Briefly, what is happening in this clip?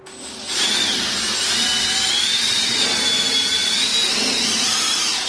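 Cordless drill boring two holes into a laminated chipboard panel.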